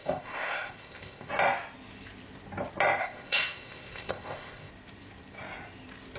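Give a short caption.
Metal wire potato masher mashing microwaved potatoes in a glass bowl.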